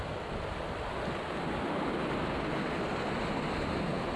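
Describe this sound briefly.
Sea surf breaking and washing over rocks.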